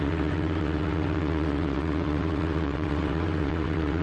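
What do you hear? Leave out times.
Powered paraglider's paramotor engine and propeller running at a steady, unchanging pitch.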